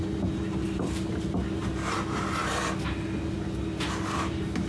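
Hands pressing shortcrust pastry into the edges of a tart tin: three soft knocks in the first two seconds, then rubbing and brushing sounds, over a steady low hum.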